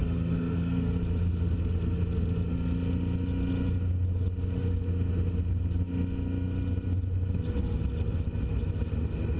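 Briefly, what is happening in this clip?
Vehicle engine running steadily at highway speed over a constant rush of road and wind noise.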